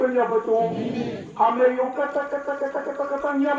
Togbe Tawiah St, Ho, Ghana - church of ARS service: Amen
church of ARS service: Amen